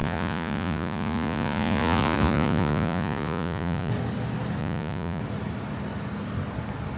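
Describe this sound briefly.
Busy city street traffic: vehicle engines running in a steady low rumble.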